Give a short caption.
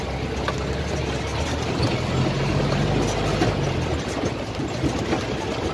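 Engine of an open-sided safari vehicle running steadily, heard from on board, with a few light knocks and rattles.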